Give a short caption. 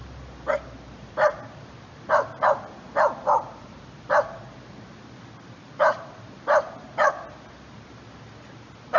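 Kai Ken dog barking repeatedly: about twenty short, sharp barks at uneven spacing, some in quick pairs and runs of three or four.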